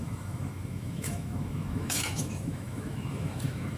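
A ladle clinking twice against a cooking pot of boiling broth, about a second and two seconds in, over a low steady rumble.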